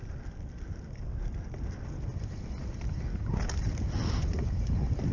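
Wind buffeting a helmet camera's microphone over the rumble of mountain bike tyres rolling fast on a leaf-covered dirt trail, with bike rattle growing louder a little past halfway.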